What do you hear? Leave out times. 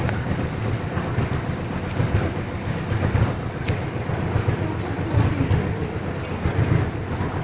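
A small boat's engine running steadily, a low uneven rumble that keeps the same pace throughout, heard inside a canal tunnel.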